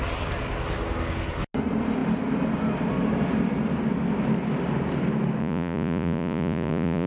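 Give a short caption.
Bell UH-1 Huey helicopter passing low, its two-blade rotor beating in even pulses.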